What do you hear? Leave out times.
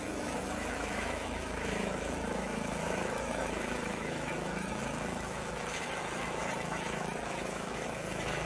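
Eurocopter EC135 air-ambulance helicopter lifting off and climbing away, its rotor and twin turbine engines running loud and steady.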